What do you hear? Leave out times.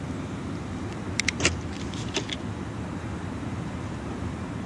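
Steady low rumble of background noise.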